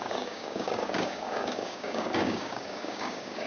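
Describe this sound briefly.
Land Rover Defender's diesel engine and tyres on river-bed gravel as it rolls slowly over the stones and comes to a stop.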